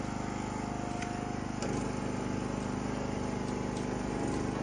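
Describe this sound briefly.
John Deere riding lawn mower engine running steadily.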